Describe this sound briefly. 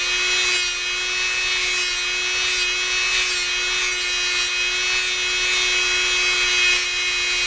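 Dremel rotary tool running at high speed and cutting into steel drain-snake wire.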